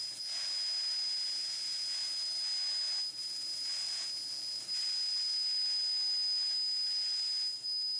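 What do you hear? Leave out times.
Kern 400-watt CO2 laser cutting machine cutting 1/8-inch phenolic sheet: a loud, steady hiss of rushing air at the cutting head with a high-pitched steady whine above it. The hiss dips briefly a few times as the head works along the cut.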